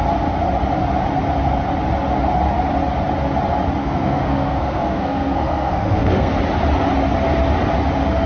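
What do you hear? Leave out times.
E231 series 800 electric commuter train running at speed, heard from inside the car: a steady rumble of wheels on rail with the held tones of its original, unrefurbished VVVF inverter traction drive, which shift in steps.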